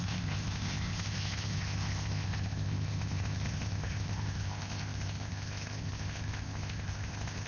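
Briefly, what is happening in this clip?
A piston engine running steadily at low speed.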